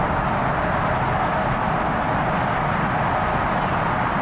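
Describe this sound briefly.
A steady rushing background noise.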